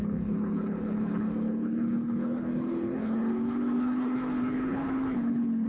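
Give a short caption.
Street stock race car's engine at racing speed, heard from inside the cockpit.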